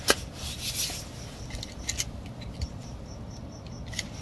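Hands handling a printhead and small parts on a bench: faint scattered clicks and taps, with one sharper click just after the start.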